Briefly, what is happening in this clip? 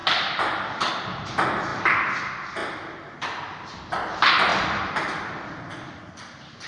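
Table tennis rally.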